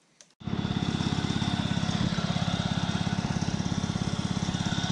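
Cub Cadet garden tractor engine running steadily close by, with a fast, even pulse. It cuts in suddenly about half a second in.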